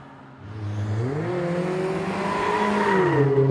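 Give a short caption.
A Volvo saloon's engine under hard driving.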